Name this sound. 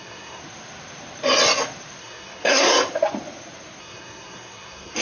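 mouth blowing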